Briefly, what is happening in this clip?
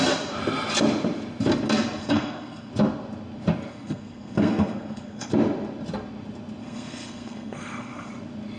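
Metal bottom cover panel of a drinking fountain being handled and fitted back into place: irregular metallic knocks and clatters, over a low steady hum.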